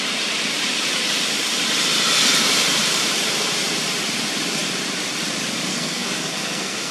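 Steady road-traffic noise, swelling as a vehicle passes about one and a half to two and a half seconds in.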